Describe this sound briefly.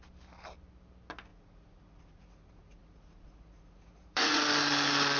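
A marker scratching across a wood board.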